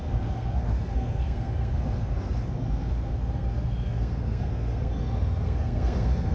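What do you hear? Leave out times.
Volvo B7TL double-decker bus's six-cylinder Volvo D7C diesel engine running under way.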